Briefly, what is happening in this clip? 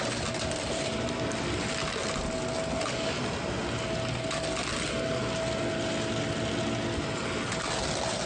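Vacuum cleaner running with a steady motor hum, with scattered crackles and rattles throughout.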